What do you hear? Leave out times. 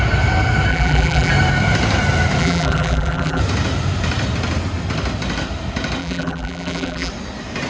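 Norfolk Southern intermodal freight train passing at speed.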